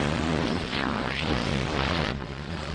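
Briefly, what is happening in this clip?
Snowmobile engine running while riding along a trail, its pitch rising and falling as the throttle is worked.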